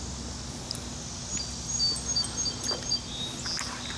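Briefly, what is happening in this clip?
Steady high-pitched insect chorus.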